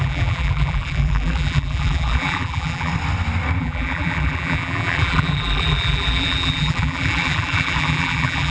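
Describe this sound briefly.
A drift car's engine revving hard and running loud through a drift run, heard from a camera mounted on the car's bonnet.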